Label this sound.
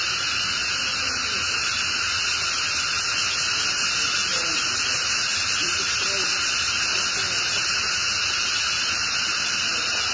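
insects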